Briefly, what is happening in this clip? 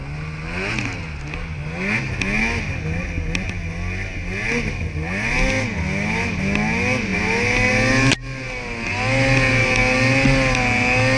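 Ski-Doo snowmobile engine revving up and down repeatedly while the sled ploughs through deep powder snow.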